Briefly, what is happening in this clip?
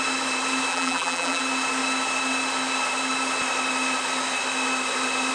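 The cooling fans of a Tyan Transport GT24 1U rack server running flat out at power-on: a loud rush of air with a steady high whine.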